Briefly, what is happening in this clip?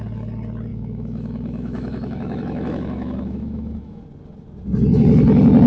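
Dump truck's diesel engine droning heard inside the cab.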